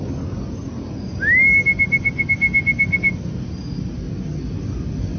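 A whistle blown to call racing pigeons down to the loft: one note slides up, then holds steady with a quick warble of about seven pulses a second, starting about a second in and lasting about two seconds. A steady low rumble lies underneath.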